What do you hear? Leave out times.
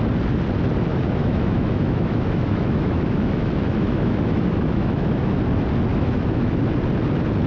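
Two-seater Indy car at racing speed: engine and wind rush heard from the cockpit as one loud, steady noise with no distinct engine note and no rise or fall in level.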